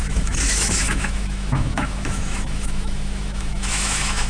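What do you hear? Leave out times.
Plastic drink bottles being handled and turned on a shelf: scraping, rustling rubs in several bursts with a few light clicks, over a steady low hum.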